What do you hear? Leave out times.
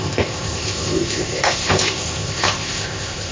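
Onion, ginger and chillies sizzling in an aluminium wok on an induction hob while a metal spatula stirs them, with scattered sharp clinks of the utensil against the pan.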